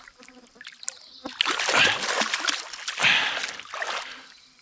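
A large hooked trout thrashing and splashing at the water's surface as it is played on the line, in two bouts of splashing about two and three seconds in.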